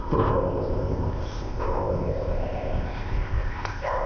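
A dog barking twice over a low outdoor rumble, with a single sharp click near the end.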